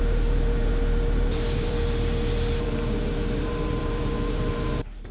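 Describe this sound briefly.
Industrial sewing machine stitching nylon belt webbing over a steady workshop machinery hum.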